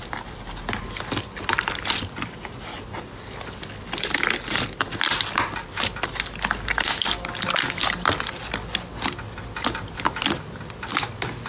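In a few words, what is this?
slime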